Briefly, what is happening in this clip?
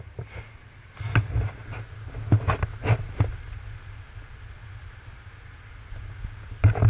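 Wind rumbling on a body-worn camera's microphone at the top of a rock climb, with a few sharp knocks and scrapes.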